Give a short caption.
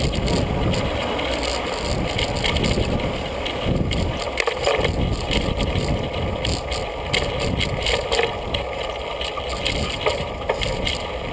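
Bicycle rolling along a city street, heard through a camera mounted on the bike: steady low rumble of road noise and wind on the microphone, with frequent rattles and knocks as the bike jolts over the surface.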